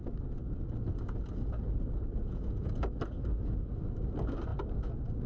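Subaru Legacy rally car at speed on a wet gravel stage, heard from inside the cabin: loud, steady engine and road noise, with a few sharp knocks about three seconds in and again a little past four seconds.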